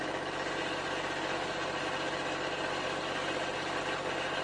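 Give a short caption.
An engine running steadily at an even speed.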